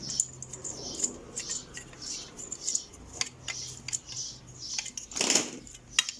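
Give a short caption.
Irregular small metallic clicks and clinks of screws being fitted and turned with a screwdriver into the steel mounting bracket of a Maytag washer drive motor.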